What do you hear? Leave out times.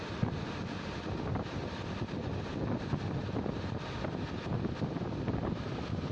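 Cyclone-force wind rushing and buffeting the microphone.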